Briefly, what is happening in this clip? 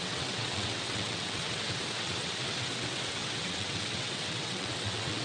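Steady rush of creek water cascading over shallow rock ledges and a small waterfall.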